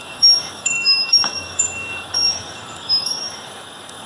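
Wind chime ringing: about ten light metallic strikes at several different high pitches, each ringing on briefly, over about three seconds.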